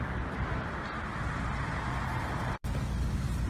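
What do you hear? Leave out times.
Road traffic noise: a steady low rumble of vehicles on a multi-lane road.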